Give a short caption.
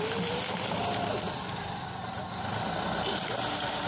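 John Deere 5405 tractor's three-cylinder diesel engine running under load as it drags a felled tree trunk on a chain.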